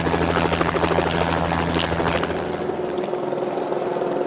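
Helicopter running overhead, a steady rotor and engine drone with a fast, even beat that fades about three seconds in.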